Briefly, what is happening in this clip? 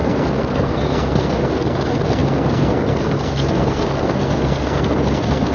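Water rushing and spraying off the bow hydrofoil of a Volga hydrofoil motorboat running at speed, with a steady engine hum underneath.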